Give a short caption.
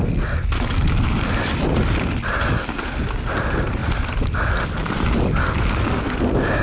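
Mountain bike descending a wet dirt trail: wind rushing over the camera microphone and tyres rolling over dirt, with scattered knocks and rattles from the bike over bumps.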